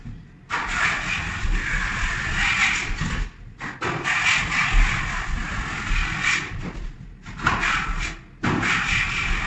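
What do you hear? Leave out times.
Joint compound being spread on plasterboard ceiling joints with pole-mounted tools (a facade roller and a smoothing blade), giving a steady hiss.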